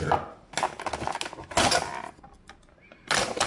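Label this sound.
plastic packaging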